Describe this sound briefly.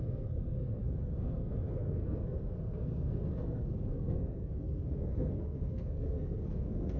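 Vintage electric tram rolling slowly over depot tracks: a steady low rumble with scattered clicks from the wheels.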